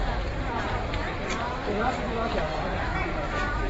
Zhengqi Rd., Taitung City - Night market
walking in the Night market, Snacks, Binaural recordings, Zoom H4n+ Soundman OKM II ( SoundMap2014016 -26)
Taitung County, Taiwan, 16 January 2014, 19:20